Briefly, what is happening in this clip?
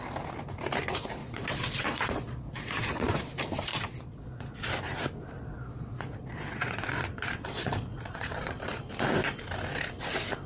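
Scissors cutting through a sheet of paper.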